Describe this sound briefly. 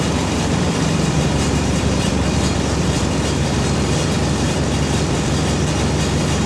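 Inside a moving bus: the engine runs with a steady low drone while interior panels and fittings rattle continuously from its vibration, easing off briefly a few times.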